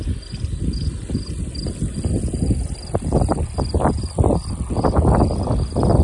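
A cricket chirping steadily in a regular rhythm, about three high chirps a second, over a louder uneven low rumble of noise on the microphone that swells near the end.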